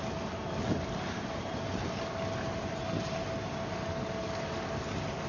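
Low, steady rumble of the cruise ship Costa Fortuna underway, mixed with wind buffeting the microphone, and a steady thin tone running under it.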